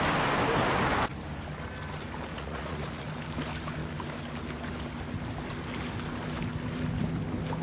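Onboard rush of wind and engine noise on the running powerboat that cuts off suddenly about a second in. It is followed by the steady drone of the Pantera 36's twin Mercury 496 HO big-block V8s heard across the water, growing louder as the boat approaches at speed.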